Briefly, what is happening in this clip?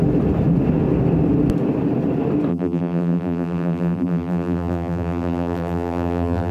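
381 series limited express electric train running along the line, heard from inside the passenger car: a steady rumble of wheels on rails.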